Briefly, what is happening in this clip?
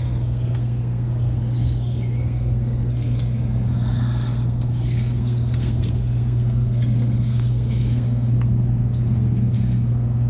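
A steady low hum runs throughout.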